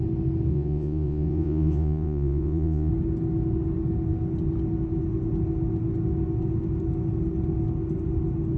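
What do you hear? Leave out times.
Jet airliner cabin noise on the ground, heard from a window seat by the wing: the engines make a loud, steady drone over a low rumble as the plane taxis.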